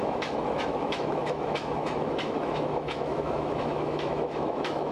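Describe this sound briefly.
Interior running sound of an Izuhakone Railway 1300 series electric train under way: steady rumble of the wheels on the rails with frequent sharp clacks and rattles, over strongly running air-conditioning.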